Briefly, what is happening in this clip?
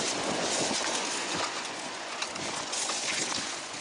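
Wind buffeting the microphone, with irregular rustling and crackling as plastic bags and litter are handled.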